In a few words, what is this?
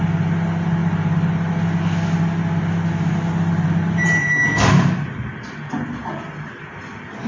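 microwave oven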